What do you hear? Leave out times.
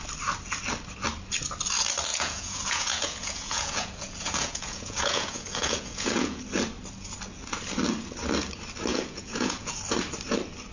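Hard crushed ice being bitten and chewed close to a microphone: a dense, irregular run of sharp crunches, one after another.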